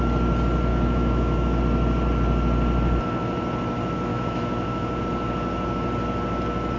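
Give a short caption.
Steady machine hum with a couple of faint steady tones running through it.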